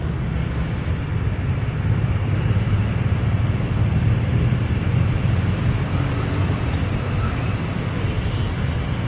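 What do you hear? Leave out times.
Articulated low-floor trams rolling past amid street traffic.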